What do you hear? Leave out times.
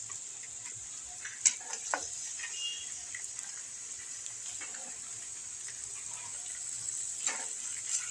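Raw chicken pieces sizzling in hot oil in a steel kadai.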